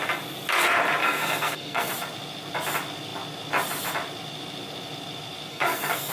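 Small wheeled tabletop swarm robot driving and turning on the table, its tiny geared motors whirring in short bursts of a second or less, set off by being flicked and tapped by hand. A longer burst comes near the end.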